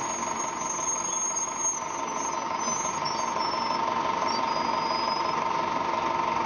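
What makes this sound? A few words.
bus engine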